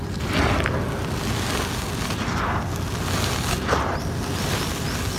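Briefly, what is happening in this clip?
Dry, gritty cement powder poured and sifted through the fingers onto a pile, a grainy hiss that swells and fades a few times.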